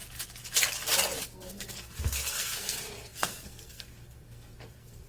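Foil trading-card pack wrapper crinkling and tearing in several short bursts as the pack is ripped open and handled, with a soft thump near the middle.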